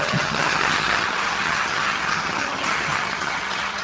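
Audience applauding steadily after a talk ends.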